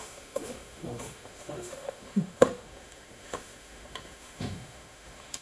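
A metal fork clinking and scraping against a stainless steel pot as fish steaks are turned in oily marinade: irregular light knocks, the loudest about two and a half seconds in, over a faint sizzle of the fish frying.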